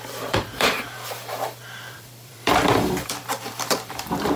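Two sharp clicks near the start, then from just under three seconds in a run of clattering and rustling as clay and art supplies on a work table are rummaged through.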